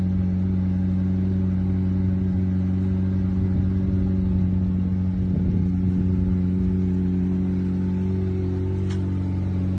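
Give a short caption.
McLaren 765LT twin-turbo V8 idling steadily just after start-up, a deep, even engine note from the quad exhaust.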